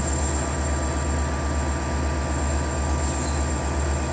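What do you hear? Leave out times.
Diesel train engine idling in a steady low throb, with a faint steady whine above it.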